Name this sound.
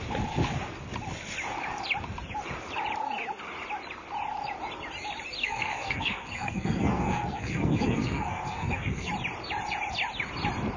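bird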